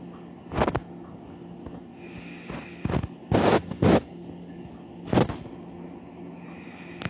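A person sniffing and breathing sharply through the nose close to the microphone, in about seven short puffs, over a faint steady hum.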